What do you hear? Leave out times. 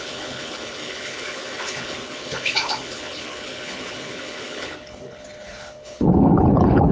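Water running from a bathroom tap into a sink as a soft steady hiss.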